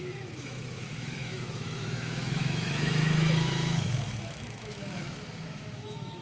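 A motor vehicle passing, its engine hum building to a peak about three seconds in and then fading.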